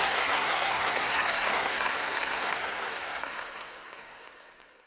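Studio audience applauding, a dense patter of clapping that fades away steadily to silence.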